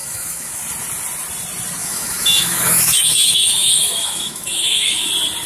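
Two-wheeler engine running while riding along a street with other traffic. About two seconds in, a louder rush rises with a high-pitched horn over it, and a high horn sounds again briefly about four and a half seconds in.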